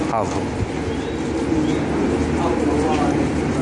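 Domestic pigeons cooing in a steady low murmur.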